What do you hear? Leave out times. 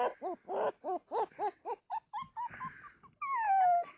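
Puppy howling.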